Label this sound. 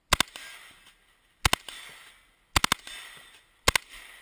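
rifle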